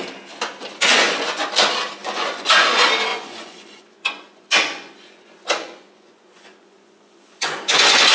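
A sheet of oven-door glass being worked loose and lifted out of the oven door's metal frame: a run of scrapes and rubs, then three sharp clinks, and a longer scrape near the end.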